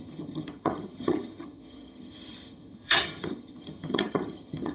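Thin wooden rolling pin rolling out dough on a wooden table, knocking and tapping against the board at irregular moments, the sharpest knock about three seconds in.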